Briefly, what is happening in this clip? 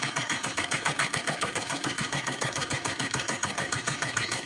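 Kubota ER65 single-cylinder diesel engine running.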